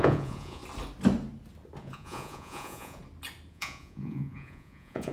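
Tableware knocking during a meal: a handful of sharp clicks and knocks of bowls and chopsticks against a table and dishes, the loudest at the start and about a second in.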